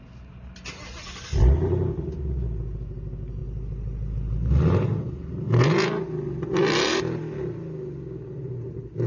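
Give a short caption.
2018 Ford Mustang GT's 5.0 Coyote V8.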